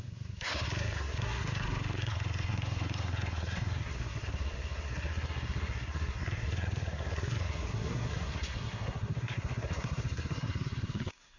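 Motorcycle engine running, a steady pulsing sound that comes in suddenly about half a second in and cuts off abruptly near the end.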